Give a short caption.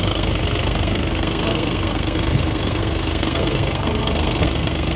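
Inside a Scania N230UD ADL Enviro 400 double-decker bus on the move: a steady drone of its diesel engine with road noise.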